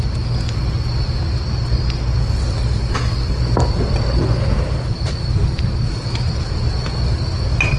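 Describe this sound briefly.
Gas burner of a small metal-melting furnace running with a steady low rumble, under a steady high trill of crickets.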